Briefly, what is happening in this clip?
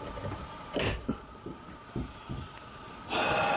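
Rifle bolt being worked by hand.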